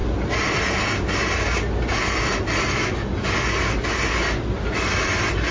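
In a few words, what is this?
spray can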